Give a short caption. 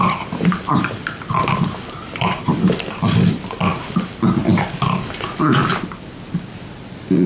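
Small terrier waking in its bed, making short grunting dog noises while it rolls and stretches.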